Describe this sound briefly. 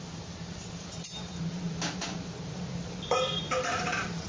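A metal spoon clinking and knocking against an aluminium kadai of frying potato fries.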